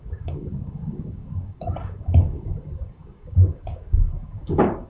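Computer mouse clicking, about five separate clicks spread out over a few seconds, with a faint low rumble of desk handling underneath.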